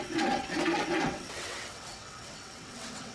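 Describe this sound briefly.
Kitchen clatter of a steel wok and porcelain bowls being handled: a few sharp knocks.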